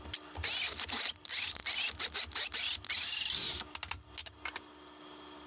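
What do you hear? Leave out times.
Cordless drill boring into a metal part clamped in a bench vise, in repeated bursts, at times with a wavering high squeal from the bit against the metal.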